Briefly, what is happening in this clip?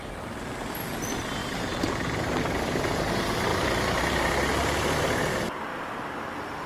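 A small car driving past.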